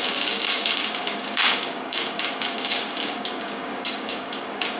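Cooking oil being squeezed from a plastic bottle into a frying pan: a short hiss at first, then irregular small clicks and crackles.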